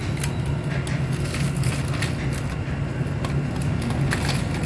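Cats eating dry kibble from a bowl: scattered short crunches and clicks of chewing over a steady low hum.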